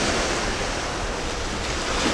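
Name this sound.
waves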